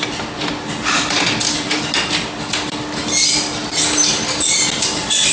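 Scattered light clicks and ticks from the enamelling kiln's metal carrier rack and roller rails as a fired sign is drawn out of the open kiln, over a steady low hum.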